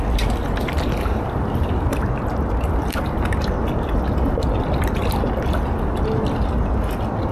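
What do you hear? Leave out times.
Steady wash of river water lapping at a rocky bank, with a few sharp clicks scattered through it.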